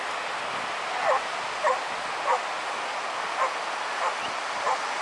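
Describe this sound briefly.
A dog barking repeatedly, about eight short barks at irregular intervals, over a steady background hiss.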